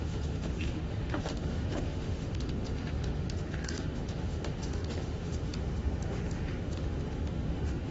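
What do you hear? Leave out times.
Hands handling and folding a vinyl strip over tubing: faint, scattered clicks and taps, irregularly spaced, over a low steady hum.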